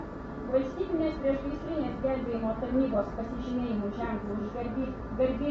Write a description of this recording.
honouring firemen on Firefighter's Day